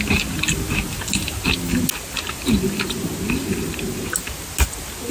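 Crunchy chocolate-coated biscuit sticks being bitten and chewed close to the microphone: soft repeated crunches, with one sharp click about four and a half seconds in.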